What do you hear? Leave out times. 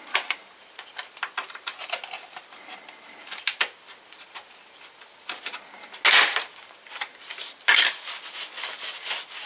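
Plastic snap clips of a Lenovo Legion Y720 laptop's bottom cover popping loose one by one as a plastic card pries along the seam. About a dozen sharp clicks come at uneven gaps.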